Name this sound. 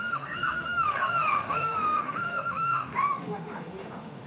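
puppy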